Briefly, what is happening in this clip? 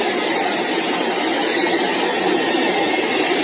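Large stadium crowd cheering: a dense, steady wash of many voices with no single voice standing out.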